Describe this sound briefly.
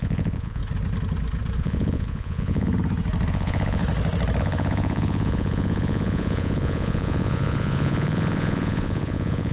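Custom chopper motorcycle's engine running under way.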